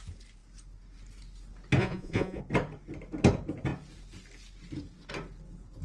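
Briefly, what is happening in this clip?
Irregular knocks, clicks and scrapes of a brass remodel-kit shower valve body and its copper fittings being handled and pushed onto copper supply pipes inside the wall opening.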